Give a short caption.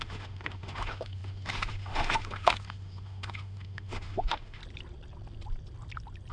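Irregular splashing and sloshing in shallow muddy water as hands and legs work through the mud, groping for catfish, with a low steady hum underneath for much of the time.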